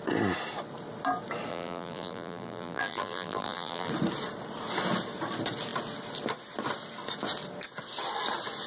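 Wooden spoon stirring cooked chicken, corn and rice in a pressure cooker's inner pot, with soft scraping and scattered light knocks of the spoon against the pot. A short falling-pitched sound comes right at the start.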